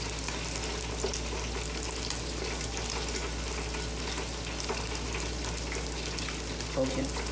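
Food frying in a pan: a steady sizzle with scattered sharp crackles, and a spoon stirring in the pan.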